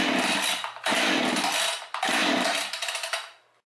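Husqvarna 550XP Mark II two-stroke chainsaw pull-started three times in quick succession. Each pull gives about a second of engine noise that dies away, and the engine does not keep running.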